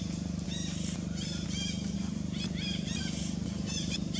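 A quick run of short, high, rising-and-falling chirping calls from an animal, about three a second, over a steady low hum.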